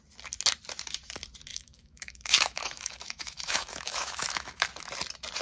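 Foil wrapper of a Pokémon booster pack being torn open and crumpled by hand: a run of sharp crackles and rustles, loudest about two and a half seconds in.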